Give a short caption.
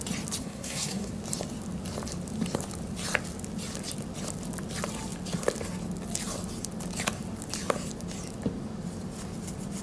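Spatula folding cocoa powder into cake batter in a bowl: faint, irregular soft scrapes and small wet clicks, over a low steady hum.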